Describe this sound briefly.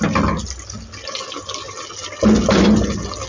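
Meat and masala sizzling as they are bhuna-fried in an aluminium pressure cooker, the dry-frying stage before water is added for the gravy. A silicone spatula stirs and scrapes the pan, with several louder scrapes along the way.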